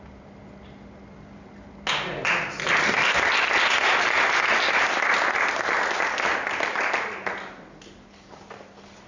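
Audience applauding: a burst of clapping that starts about one and a half seconds in, holds for about five seconds and dies away near the end.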